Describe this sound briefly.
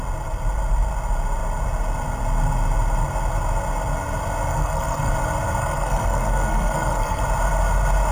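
BMW E46 330Ci's 3.0-litre straight-six under full-throttle acceleration, heard from inside the cabin. The engine note rises in pitch as it pulls through the gears, over loud road and wind noise.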